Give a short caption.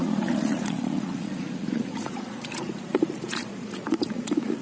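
Shallow water splashing and sloshing as hands work in it, with scattered sharp splashes and knocks.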